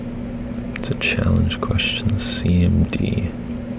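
A person mutters a few half-whispered words under their breath, starting about a second in and lasting a couple of seconds, over a steady low hum.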